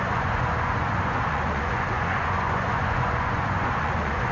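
Steady background noise: a low rumble under an even hiss, with a faint high-pitched whine.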